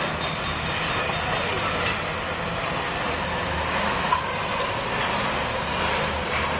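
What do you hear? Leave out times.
New Orleans Public Service streetcar 832 approaching around a curve and rolling close past, its wheels clicking over rail joints with brief high squeals over a steady rumble.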